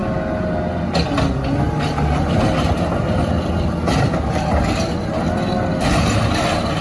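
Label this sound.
garbage truck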